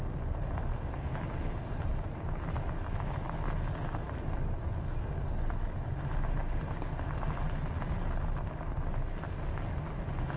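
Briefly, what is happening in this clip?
Wind buffeting the microphone of a camera on a moving bicycle: a steady, fluctuating low rumble that runs without a break.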